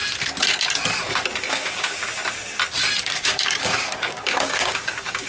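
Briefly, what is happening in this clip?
LEGO Great Ball Contraption module running: a rapid, uneven clatter of plastic bricks and mechanism parts clicking and rattling.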